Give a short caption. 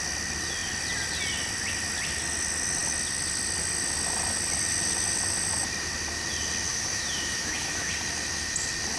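Rural field ambience.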